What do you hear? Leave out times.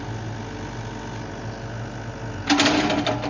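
SANY compact crawler excavator's diesel engine running steadily while it digs.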